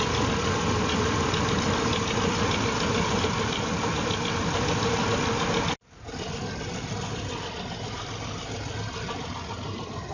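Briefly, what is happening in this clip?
Tractor diesel engine running steadily under load, belt-driving a mustard oil expeller.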